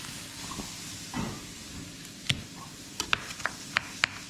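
Fish frying in oil in a pan, a steady sizzle. From a little past halfway, a quick run of sharp taps, about three or four a second, on a plastic chopping board as garlic is prepared.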